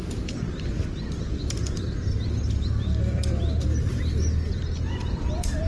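Small birds chirping, with scattered sharp clicks and a steady low rumble underneath.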